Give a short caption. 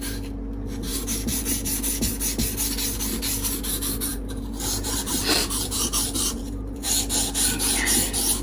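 Steel knife blade scraped back and forth on a soaked 400-grit water stone.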